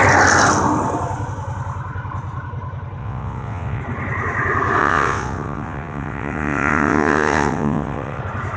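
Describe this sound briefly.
Kawasaki Teryx S LE side-by-side's 800 V-twin idling steadily while highway traffic goes by in several whooshing swells.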